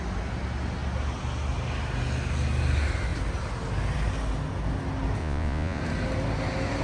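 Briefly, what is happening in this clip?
Road traffic on a town street: cars passing with a low rumble of engines and tyres that swells and fades several times.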